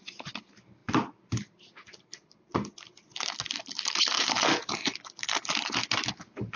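Foil wrapper of a 2015-16 SP Authentic hockey card pack being torn open by hand, crinkling and crackling. A few light clicks and rustles come first, then about halfway through a dense stretch of tearing and crinkling that lasts around three seconds.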